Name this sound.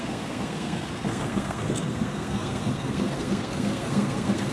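ship engine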